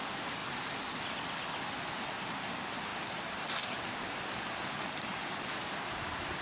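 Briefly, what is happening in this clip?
Cricket trilling in one steady high note over outdoor background hiss.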